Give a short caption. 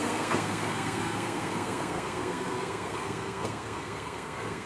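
KiHa 32 diesel railcar pulling out of the station.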